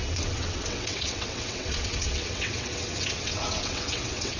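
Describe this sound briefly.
Chopped onion frying in hot oil in a frying pan: a steady sizzling hiss with many small crackles and pops.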